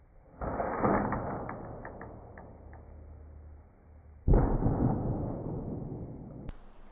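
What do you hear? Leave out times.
Slowed-down, deepened sound of a 14-pound children's bow being shot with several arrows at once.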